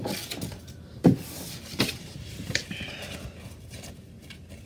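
Handling noise: a phone's microphone rubbing and rustling against clothing, with three short knocks, the first the loudest.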